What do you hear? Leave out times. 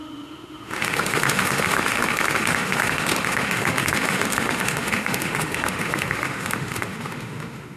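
An audience applauding.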